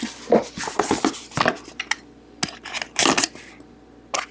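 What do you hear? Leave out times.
Hands opening a box of trading cards and unpacking it: several bouts of tearing and plastic crinkling and rustling, broken by small sharp clicks of card holders and cardboard being handled.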